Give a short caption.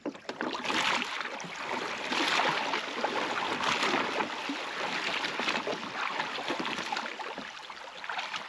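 Water splashing and sloshing as a boat is pushed by hand through shallow water until it floats.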